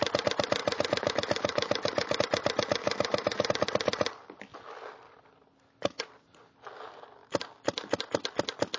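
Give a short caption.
GOG eNMEy mechanical paintball marker firing rapid strings of shots on compressed air.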